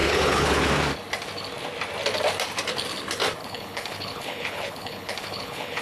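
A motor vehicle's engine hum in street traffic for under two seconds, then a quieter stretch of irregular clicks and rattles from a bicycle being ridden.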